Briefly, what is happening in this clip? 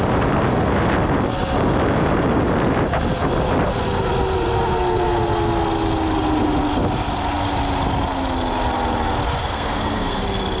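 Motorcycle riding with its engine running under rushing wind noise; as the bike slows down.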